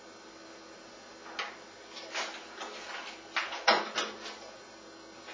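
A Fastbind Optima strip binding machine handled by hand: a run of short sliding and clunking sounds from its clamp and moving parts, the loudest about three and a half seconds in, over a faint steady hum.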